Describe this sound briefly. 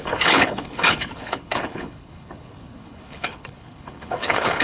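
Loose metal lawn-tractor parts clanking and scraping as they are dug through and moved about by hand, in two bouts of clatter with a quiet pause between.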